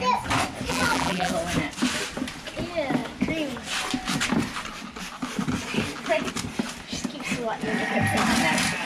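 Indistinct talking voices, a child's among them.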